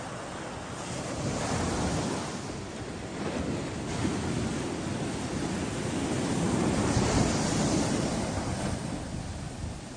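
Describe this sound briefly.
Ocean surf breaking and washing up a beach.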